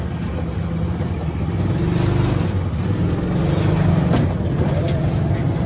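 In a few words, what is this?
rickshaw engine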